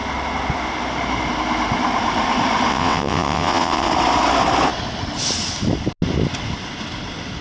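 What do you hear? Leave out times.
ČD class 810 'bread box' diesel railbus pulling away from a station.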